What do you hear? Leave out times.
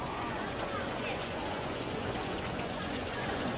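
Fountain water splashing steadily into its basin, under the chatter of people in a busy square.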